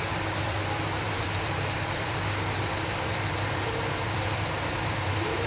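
JR Kyushu KiHa 200 series diesel railcar standing with its diesel engine idling: a steady low hum with a few faint steady tones above it.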